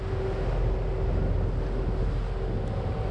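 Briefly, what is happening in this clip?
A party boat's engines running steadily, a deep hum with a faint steady whine above it, with wind buffeting the microphone and water rushing past the hull.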